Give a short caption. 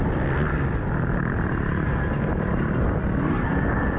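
TM 250 dirt bike engine revving on and off the throttle, under heavy wind rumble on a helmet-mounted microphone.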